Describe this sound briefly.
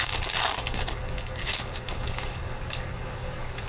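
Foil wrapper of a baseball card pack crinkling and tearing as it is opened. It gives scattered sharp crackles.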